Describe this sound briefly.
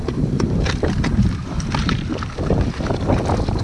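Wind buffeting the microphone in a steady low rumble. Scattered sharp clicks and knocks come through it as hands pick among wet stones and shells in a rock crevice.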